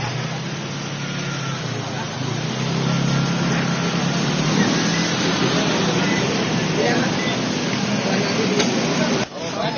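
A motor vehicle engine running steadily with a low hum, with people talking around it; the sound breaks off abruptly just before the end.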